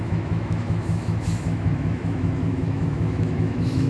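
A vehicle engine idling steadily, a low continuous hum with a slight shift in pitch near the end.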